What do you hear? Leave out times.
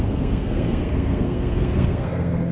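Wind buffeting the microphone over the wash of the sea.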